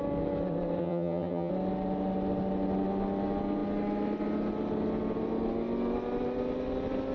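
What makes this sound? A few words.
motorcycle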